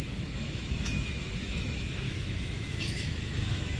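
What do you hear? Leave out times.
Outdoor field recording: a steady low rumble.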